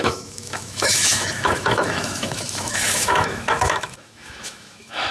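Wooden 2x6 boards and welded wire fencing being handled on dry pine needles: irregular rustling and scraping with sharp clicks as bolts are worked through the boards and the wire mesh, busiest in the middle and ending with a short rustle.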